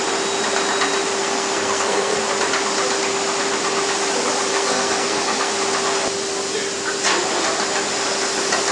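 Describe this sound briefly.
Automated battery-cell assembly line machinery running: a steady machine hum with one held tone over a dense mechanical noise.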